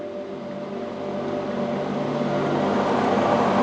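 Allison 250 C18 turboshaft's bare six-stage axial compressor rotor, spun by hand with a speed handle while one half of its case is off. It makes an airy whir that grows steadily louder as the rotor picks up speed.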